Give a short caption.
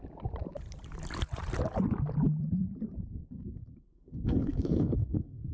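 Muffled underwater churning and bubbling, heard from beneath the surface just after a plunge into the water.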